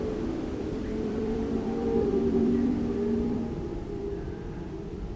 Jacksons Ln, Scarborough, UK - Gold Cup 2020 ...
Gold Cup 2020 ... 600 evens practice ... Memorial Out ... dpa 4060s to Zoom H5 clipped to bag ...
11 September, 10:29